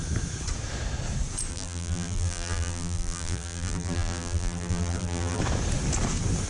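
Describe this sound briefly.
Wind buffeting the camera microphone and skis running through deep powder snow on a fast downhill ski run, a loud steady rush with scattered knocks.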